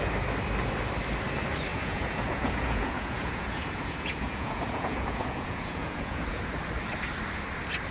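Steady low rumble of street traffic, with a faint high whine for a second or two around the middle and a few light clicks.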